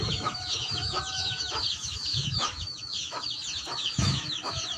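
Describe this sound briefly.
Chickens clucking over a constant fast, high-pitched chirping.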